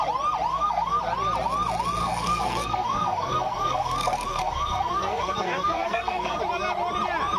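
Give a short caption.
Police escort vehicle's siren in a fast yelp.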